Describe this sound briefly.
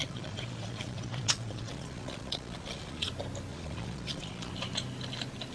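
A person chewing food close to the microphone.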